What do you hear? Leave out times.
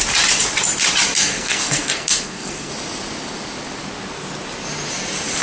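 Dogs' claws clicking and scratching on a hardwood floor as a puppy and a larger dog move about.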